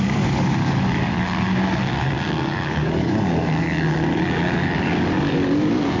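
Several motocross bike engines racing on the track, their pitches rising and falling as the riders rev through the gears, overlapping one another.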